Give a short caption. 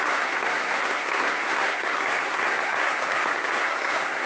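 A large audience standing and applauding: dense, steady clapping that holds at the same level without letting up.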